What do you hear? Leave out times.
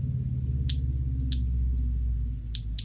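Scattered sharp clicks and taps, about ten, from small plastic Beyblade parts being handled while stickers are pressed on.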